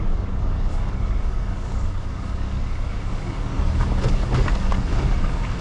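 Car driving on an unpaved gravel track: a steady low engine and tyre rumble, with a few light knocks from the rough surface.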